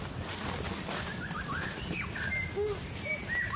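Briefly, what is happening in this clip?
Forest ambience: a steady high-pitched insect drone.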